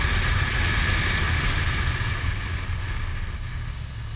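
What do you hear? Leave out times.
Touring motorcycle engine running under way, rising in pitch several times as it accelerates through the bends.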